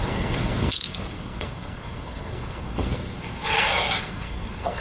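A baby's hands picking at rice and vegetables on a ceramic plate on a tile floor: a sharp click about a second in, a few faint taps, and a short soft squishing rustle near four seconds.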